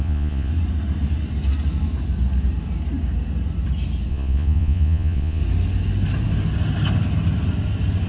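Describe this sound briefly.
Heavy diesel engines of a dump truck and a wheel loader running, a steady deep rumble that swells and eases.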